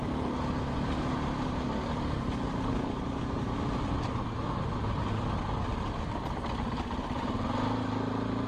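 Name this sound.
motorcycle engine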